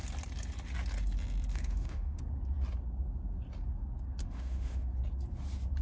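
Chewing on a lettuce-wrapped burger and crinkling of its paper wrapper and a napkin, with scattered small crackles, over a steady low rumble inside the car.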